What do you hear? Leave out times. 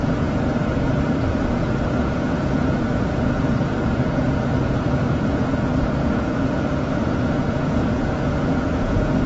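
Steady background hum with a faint hiss, held at one level with no changes or distinct events: room tone.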